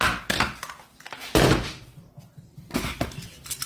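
A series of short, sharp knocks and thuds, the loudest about one and a half seconds in and several more close together near the end.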